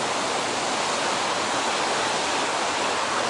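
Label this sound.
ocean waves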